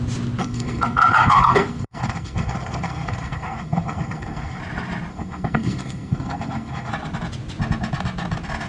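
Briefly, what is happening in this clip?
Handling noises at a tabletop.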